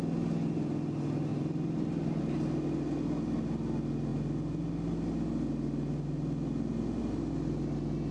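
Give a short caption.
Multi-engine propeller aircraft droning steadily in flight, heard from aboard, its engine tones pulsing slowly and regularly as they beat against each other.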